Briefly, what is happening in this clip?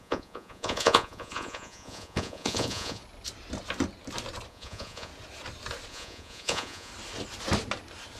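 Irregular plastic clicks and knocks from handling and unscrewing an upright vacuum cleaner's brush-roll housing.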